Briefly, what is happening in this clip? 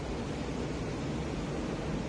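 Waterfall rushing steadily as it plunges into a rocky pool.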